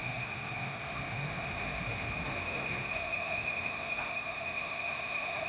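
Toitu CR-201 cryotherapy probe hissing steadily as compressed gas rushes through it, with a steady high-pitched whistle in the hiss. The gas is chilling the probe tip in a cup of water, freezing the water around the tip.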